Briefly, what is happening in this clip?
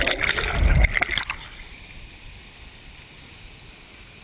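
Waterfall water rushing and splashing hard over the camera as it goes over the falls, loud and turbulent with crackling spatters.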